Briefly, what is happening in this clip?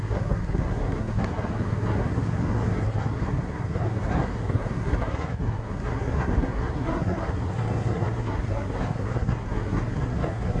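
Cruiser-style motorcycle engine running steadily at road speed, with wind buffeting the microphone.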